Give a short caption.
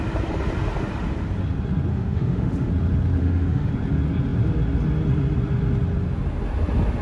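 Steady road and wind noise of a car driving, heard from inside the car: a loud, continuous low rumble with a hiss above it.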